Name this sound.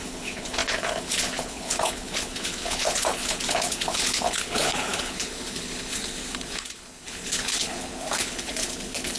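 paper cup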